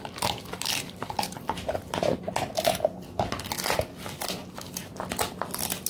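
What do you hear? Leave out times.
Golden retriever chewing a dried pig ear treat: a long run of irregular, crackling crunches as its teeth break and tear the stiff ear.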